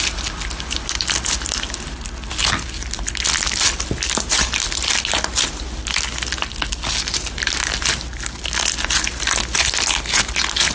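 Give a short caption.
Clear slime with mixed-in pieces being squeezed, pressed and stretched by hand, giving dense crackling, crinkling and sharp little clicks in quick, uneven flurries.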